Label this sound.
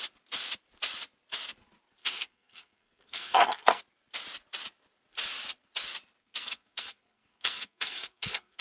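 spray can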